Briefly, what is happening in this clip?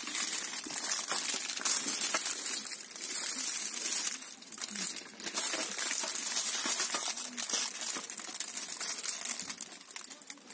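Clear plastic bags on bottles and a shaker crinkling continuously as they are handled.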